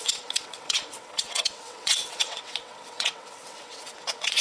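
Irregular sharp clicks and taps of a WE G18C airsoft pistol's metal slide and barrel being handled while it is stripped down, as the barrel is worked out of the slide. There are about a dozen clicks, some in quick pairs and a close cluster near the end.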